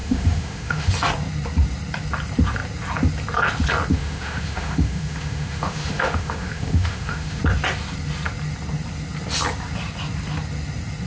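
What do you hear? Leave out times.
Red Boston terrier hopping and shuffling on its hind legs on a rug while begging for a treat: scattered soft thumps and clicks, irregular, over a steady low hum.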